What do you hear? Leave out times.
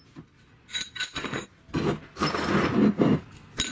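Metal parts (steel washers, bushings, a steel plate and a bicycle sprocket cluster) being picked up and set down on a plywood workbench: a run of irregular clinks and knocks, some ringing briefly, with short scrapes as pieces are slid about.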